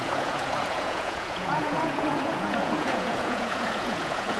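Shallow spring-fed stream running steadily over stones, with faint distant voices talking.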